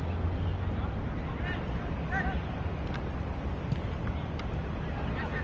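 Wind buffeting the microphone, with a few short distant shouts from players and one sharp thud about four seconds in: a football being struck for a corner kick.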